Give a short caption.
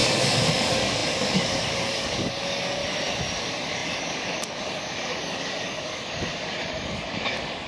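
JR West 207 series electric train pulling away, its motors whining in several tones that rise steadily in pitch as it gathers speed over a heavy rumble of wheels on rail.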